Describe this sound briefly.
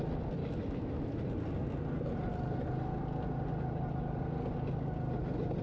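Go-kart engine running steadily while the kart is driven around the track, heard close up from the driver's seat, with a higher whine that comes and goes several times.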